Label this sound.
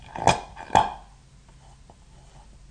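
balloon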